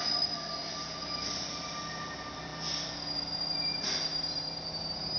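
Paris Métro Line 4 train squealing, several steady high-pitched tones held together over a rumble, with two short hisses about two and a half and four seconds in.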